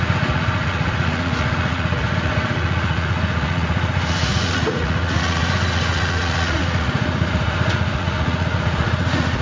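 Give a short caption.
Small loader tractor's engine running steadily while its bucket holds the outboard on a chain, with a higher whine that rises and falls in pitch.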